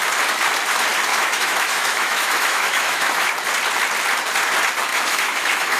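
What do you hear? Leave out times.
Audience applauding: many hands clapping steadily and densely together.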